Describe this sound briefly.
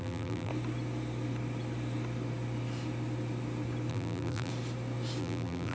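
Steady low electrical hum.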